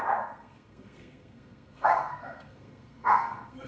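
Pet dogs barking in short single barks: one dying away at the start, another about two seconds in, and a third about a second later.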